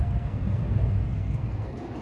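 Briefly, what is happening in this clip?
Deep, steady rumble inside a moving Shinkansen bullet train.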